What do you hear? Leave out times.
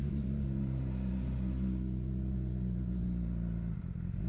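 Motorcycle engine running steadily at low road speed.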